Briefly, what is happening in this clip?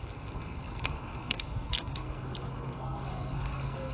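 Mourning doves and an eastern gray squirrel foraging in sunflower seeds on a platform feeder: scattered clicks and rustles of seeds.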